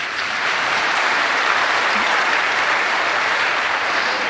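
Large audience applauding: steady, dense clapping.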